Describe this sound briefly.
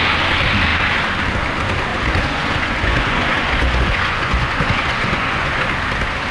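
HO scale model train wheels rolling on KATO Unitrack, making a steady rushing rattle with irregular small knocks as the wheels cross rail joints.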